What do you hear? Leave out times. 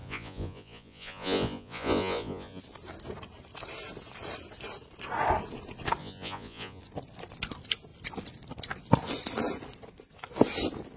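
Close-miked eating of a spiced sheep's head: meat being torn off the skull and chewed.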